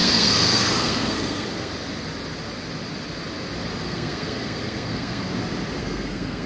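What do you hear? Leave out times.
A DB Class 218 diesel locomotive runs as it hauls a double-deck regional train slowly into the platform.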